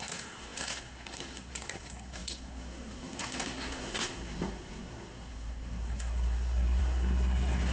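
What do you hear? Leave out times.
Irregular clicks and taps of watermelon slices and rind being handled and broken at the table.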